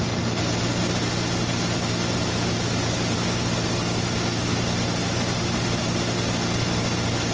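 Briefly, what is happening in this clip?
Steady, unchanging drone of a light high-wing plane's engine and propeller in level flight, heard from inside the cabin, with an even hiss over it.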